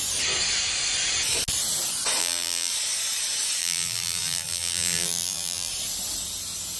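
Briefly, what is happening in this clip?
Compressed-air blow gun hissing loudly as it blows dust out of a car's engine bay, in long blasts with brief breaks between them.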